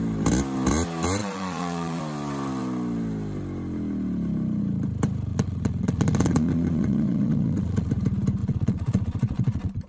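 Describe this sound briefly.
Yamaha RX100's single-cylinder air-cooled two-stroke engine, a 1989 model. After some light clatter and knocks.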